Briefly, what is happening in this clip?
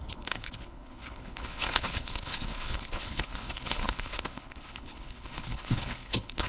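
US paper banknotes handled close to the microphone: crisp rustling and flicking as a thick stack of bills is fanned and riffled.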